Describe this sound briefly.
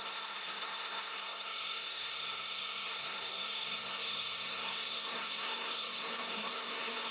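CNC router spindle running with a steady high whine as its small bit cuts a curved groove into an oak board.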